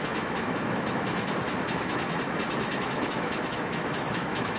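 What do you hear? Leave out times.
A steady, rapid mechanical clicking or rattle from a small machine.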